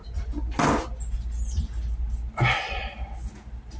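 A single sharp knock of a hand on the tabletop among the playing cards, a little under a second in, followed by a softer brief brushing sound later on.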